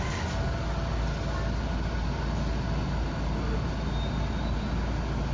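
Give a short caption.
Cabin noise of a Mercedes-Benz O405G articulated bus: its diesel engine and drivetrain run steadily.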